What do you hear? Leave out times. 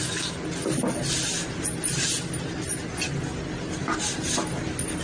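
Knife and peeler scraping the green skin off raw bananas: irregular short scrapes with a few sharper clicks of the blade.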